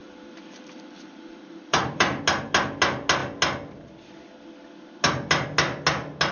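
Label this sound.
MIG welder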